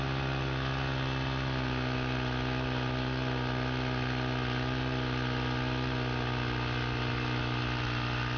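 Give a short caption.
Yamaha YZ450F dirt bike's single-cylinder four-stroke engine held on the throttle through a stationary burnout, its rear tyre spinning on plywood. The engine note holds steady.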